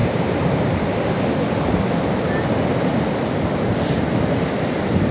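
Whitewater rapids of the Ganges river rushing over rocks: a steady, unbroken noise of churning water.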